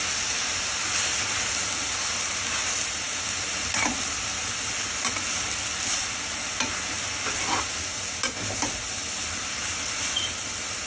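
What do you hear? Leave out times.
Shredded beef with diced tomatoes, green peppers and green onions sizzling in a skillet.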